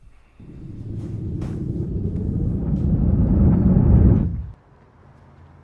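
A car's engine rumbling, growing louder for about four seconds and then cutting off abruptly.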